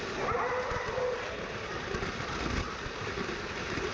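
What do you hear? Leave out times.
Lionel Standard Gauge tinplate model train running along its track, heard from a camera riding in one of its cars: a steady rattle of wheels on the rails.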